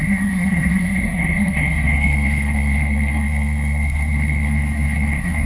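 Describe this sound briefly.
Motorcycle engine running steadily while riding, heard from the bike itself.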